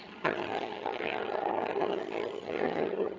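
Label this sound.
spoon stirring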